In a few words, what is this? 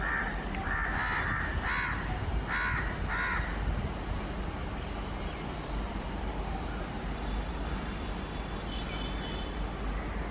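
crow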